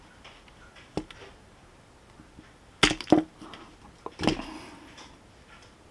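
Sharp knocks and clicks of hard plastic being handled, as a coated lure is unhooked and lifted off a 3D-printed plastic lure turner. One light knock about a second in, a loud pair about three seconds in and another knock near four and a half seconds.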